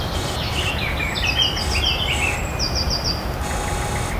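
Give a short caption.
Rural outdoor ambience.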